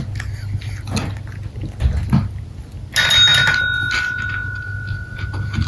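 A cat's paw strikes a desk call bell once about two and a half seconds in, and the bell rings with a clear tone that fades slowly over several seconds. Soft clicks and rustles come before it.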